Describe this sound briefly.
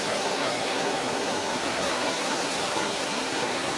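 Metro train running past in a tunnel: a loud, steady rumble of wheels on rails that slowly fades.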